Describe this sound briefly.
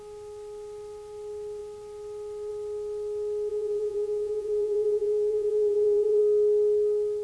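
Sustained drone on a single held pitch, a nearly pure tone with faint overtones.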